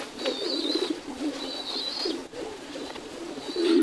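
Domestic pigeons cooing faintly, with a slightly louder coo near the end.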